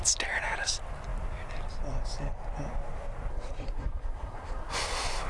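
A man talking, his voice partly masked by wind buffeting the microphone, which makes a constant low rumble.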